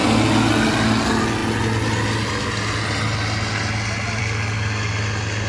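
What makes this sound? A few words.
truck engine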